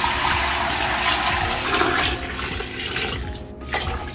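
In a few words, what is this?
water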